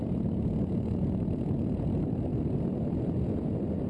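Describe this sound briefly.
Racing kart engine running at full race pace, its note rising and falling as the kart brakes into corners and accelerates out again.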